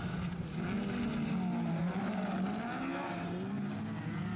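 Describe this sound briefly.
Several stock car engines revving hard at once, their pitches rising and falling as the cars race and slide in a pack on a dirt track.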